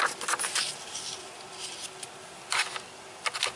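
A sheet of paper being shifted and held by hand: a handful of short rustles and crinkles, clustered in the first second and again near the end, over a faint steady hum.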